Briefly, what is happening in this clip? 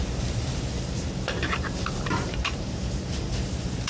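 Restaurant kitchen cooking: metal utensils clink and scrape against pans and dishes while food sizzles.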